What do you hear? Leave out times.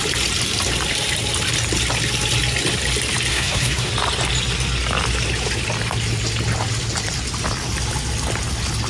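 Steady trickle of running water from a garden pond water feature, with a few faint ticks.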